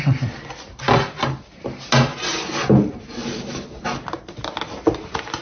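A round wooden board and a fabric cover being handled: a few light knocks of wood on a hard surface about a second apart, with cloth rubbing as the elasticated cover is fitted.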